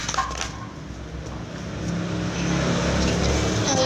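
A low motor-vehicle hum grows louder through the second half, with a few light clicks in the first second.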